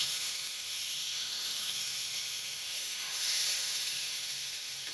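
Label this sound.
frying batter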